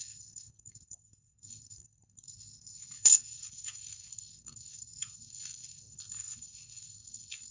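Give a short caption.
Eating and food-handling sounds: plastic-gloved hands picking at a fried tilapia and rice, heard as a steady high hiss with fine crackle.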